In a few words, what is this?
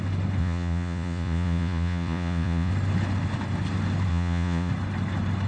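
combine harvester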